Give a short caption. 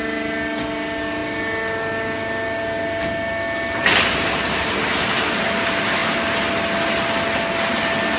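Hydraulic horizontal waste paper baler running.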